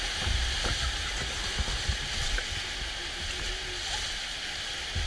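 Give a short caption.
Whitewater rapids rushing and churning around an inflatable raft as it runs through them: a steady hiss of white water with irregular low rumbles and a few sharp knocks.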